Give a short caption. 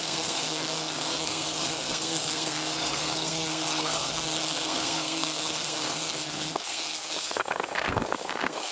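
DJI Inspire 2 quadcopter's propellers and motors running loudly and steadily, a stack of tones drifting slightly in pitch over a hiss.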